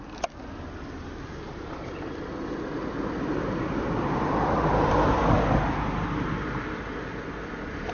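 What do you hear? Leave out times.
A vehicle passing.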